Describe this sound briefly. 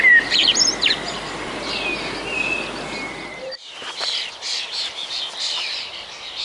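Small birds singing and chirping around a reedy pond.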